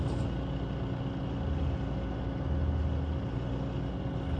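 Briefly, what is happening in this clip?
1986 International boom truck's diesel engine running steadily at idle, with a constant hum.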